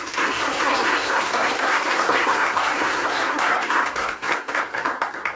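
Audience applause, starting at once and thinning out near the end.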